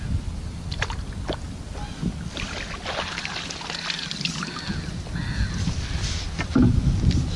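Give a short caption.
Water splashing and knocking as a fishing pole and landing net are handled at the water's edge.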